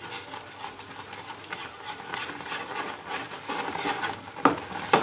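Fork stirring semolina into hot milk in a stainless steel pan: soft scraping, then three sharper clinks of the fork against the steel near the end.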